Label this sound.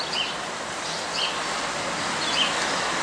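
birds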